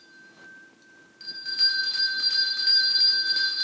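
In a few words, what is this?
bell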